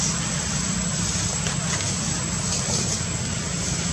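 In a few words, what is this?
background hum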